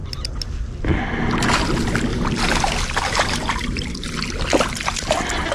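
A few light clicks at the start, then water splashing and sloshing from about a second in, with a few louder splashes near the end.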